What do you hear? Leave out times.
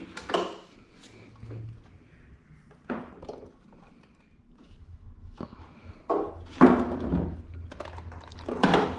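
Parts being stripped out of a PTAC air conditioner's sheet-metal control box: repeated knocks, thunks and clatter of metal, wiring and components being pulled and handled. A cordless drill-driver runs in short spells between them.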